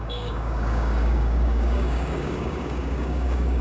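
Outdoor traffic noise: a steady, loud rush with a deep rumble underneath, and a brief high-pitched toot about a third of a second in.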